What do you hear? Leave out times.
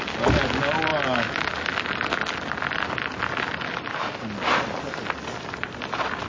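Fat-bike tyres rolling and crunching over icy, snow-covered gravel: a steady crackle.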